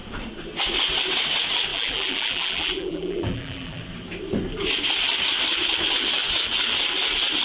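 Racing pigeons cooing, under two loud stretches of rushing noise, about two and three seconds long.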